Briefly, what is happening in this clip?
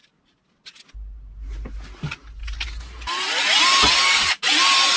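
Light handling clicks and the scratch of a marker on plastic.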